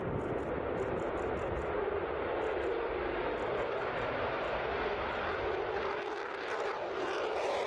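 F-15E Strike Eagle's twin jet engines roaring at takeoff power as it rolls, lifts off and climbs away. The roar is steady and grows louder with a shifting pitch as the jet passes near the end.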